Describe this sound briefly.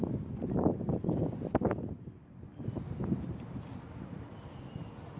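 Gusty wind buffeting a phone's microphone.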